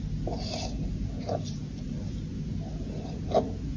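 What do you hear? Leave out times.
A flat metal blade scraping caked pressed powder off a compact's lid.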